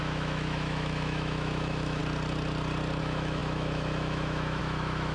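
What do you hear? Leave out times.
Newly fitted DuroMax 7 hp single-cylinder gasoline engine on a small bandsaw mill, running steadily shortly after being started.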